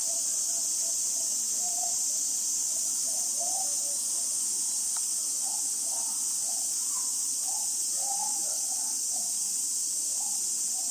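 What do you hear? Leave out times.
Cicadas buzzing in a loud, steady, high-pitched chorus.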